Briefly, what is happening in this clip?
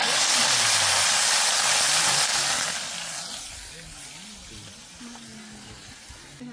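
Hot oil sizzling in a small frying pan over a wood fire.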